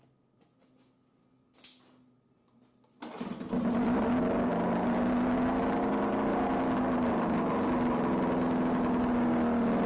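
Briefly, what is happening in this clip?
1965 Evinrude Fisherman 6 hp two-stroke outboard motor starting.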